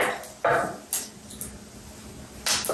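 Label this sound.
spoon and bowl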